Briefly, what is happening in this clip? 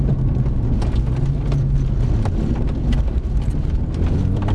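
Seat Ibiza Cupra engine pulling hard under full throttle on a gravel road, heard from inside the car. Its pitch climbs and drops back several times at gear changes, with sharp ticks of gravel striking the car.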